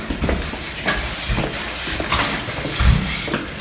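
Footsteps walking along a corridor, short knocks at about two steps a second.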